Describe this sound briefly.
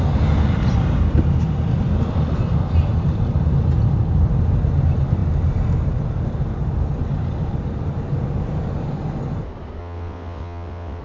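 Car being driven along a street.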